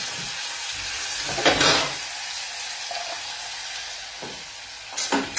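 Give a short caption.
Artichoke pieces sizzling steadily in hot oil in a frying pan, while a wooden spoon knocks and scrapes several times in a small saucepan.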